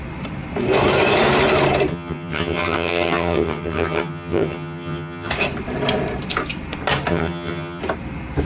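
Electric domestic sewing machine stitching in two short runs, each about a second long with a brief pause between, as the seam around a cloth face mask is finished. Then come a string of sharp clicks and rustles as the fabric is handled and pulled off the machine.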